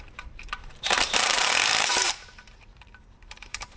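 Compact Milwaukee cordless impact tool hammering for about a second and a half, breaking loose a tight oil pan bolt on an engine. A few light clicks and taps come before it.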